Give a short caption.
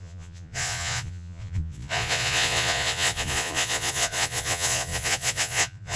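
Repeated scraping strokes of a long-handled hand tool against a concrete walkway as overgrown grass and dirt are cleared from its edge, each stroke a rasping burst with short breaks between. A steady low hum runs underneath.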